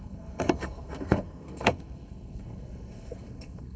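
Doors of a 2017 Porsche Panamera being handled: four or five sharp latch and handle clicks and knocks in the first two seconds, then quiet.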